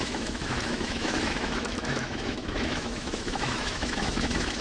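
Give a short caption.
Mountain bike riding down a rough trail: continuous rattling and clattering of the bike and its tyres over stones and roots, with many small knocks and steady noise.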